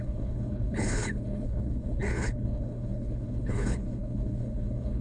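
Barn owl giving short rasping hiss calls, the species' snore call, five in a row about one every second and a half, over a steady low hum.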